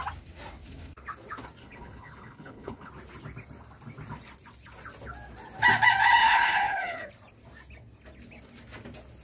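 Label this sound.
rooster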